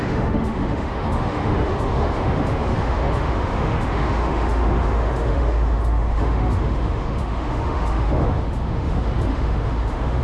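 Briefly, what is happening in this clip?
Steady city traffic noise with low wind rumble on the microphone, heard from a moving bicycle.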